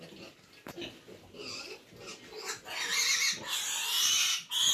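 Piglet squealing as it is caught and held by hand. The high-pitched cries start about one and a half seconds in and grow loud and continuous from about three seconds in.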